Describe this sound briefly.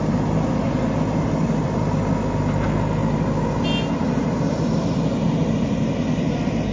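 Diesel engine of a JCB 3DX backhoe loader running steadily at working speed while it loads soil.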